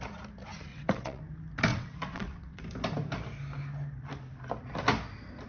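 Hard plastic toy projector parts being handled and set down on a cardboard box: irregular clicks and knocks, a few sharper ones about a second apart.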